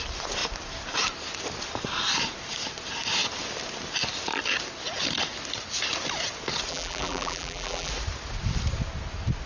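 A long-handled garden tool digging into a straw-mulched potato bed: irregular crunches and scrapes as it is pushed through dry mulch and soil. A steady high insect trill runs underneath.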